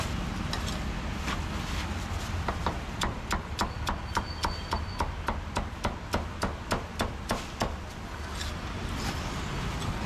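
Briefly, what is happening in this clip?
Steel cleaver chopping crispy roast pork belly on a thick round wooden chopping block: a long run of quick, even strokes with a few single chops before and after. Passing road traffic rumbles steadily underneath.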